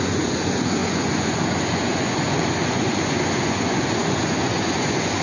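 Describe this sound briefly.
A waterfall and rapids: white water rushing loudly and steadily over rock, an even wash of noise with no breaks.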